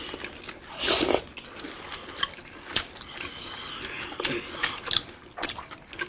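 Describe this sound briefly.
Close-up eating sounds: crunching bites into crispy deep-fried pork belly skin (bagnet), with wet chewing between bites. The crunches come irregularly throughout.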